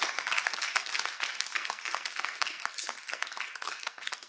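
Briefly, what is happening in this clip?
Audience applauding.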